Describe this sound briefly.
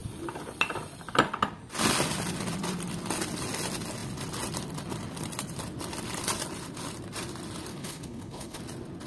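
Stainless steel pestle pounding in a stainless steel mortar.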